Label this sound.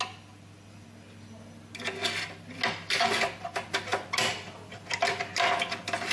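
handling parts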